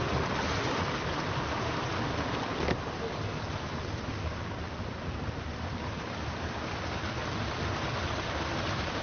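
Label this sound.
running water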